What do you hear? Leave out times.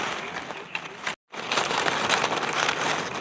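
Dry leaf litter rustling and crackling as hands push through it to pick mushrooms.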